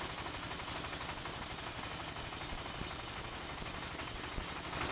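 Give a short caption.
Engine-driven portable bandsaw sawmill running and sawing a saman (rain tree) log, a dense steady mechanical noise with a constant high hiss.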